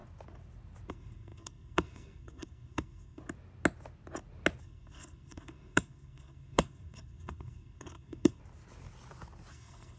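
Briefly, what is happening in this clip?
Fingers and fingernails picking at the tape seal of a cardboard box and handling the box, with a run of sharp irregular clicks.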